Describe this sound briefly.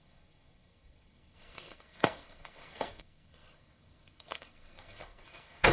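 A few separate knocks and thuds from objects being handled or set down.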